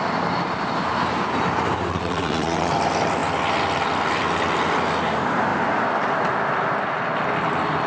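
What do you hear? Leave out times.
BNSF diesel locomotives running as they move off down the track, mixed with steady road traffic noise.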